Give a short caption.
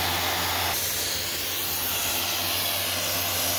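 The OV-10D+ Bronco's Garrett T76 turboprop engines running on the ground with propellers turning, during an engine-trim run.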